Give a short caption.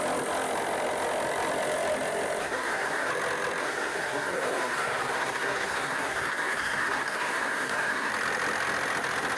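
Reciprocating saw with a fine 150 mm metal-cutting blade running steadily as it cuts through the sheet-steel panel of a van's rear door.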